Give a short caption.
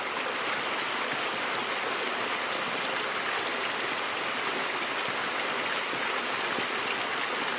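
Water from a hot-spring-fed stream running and splashing over rocks below a small waterfall, a steady rush.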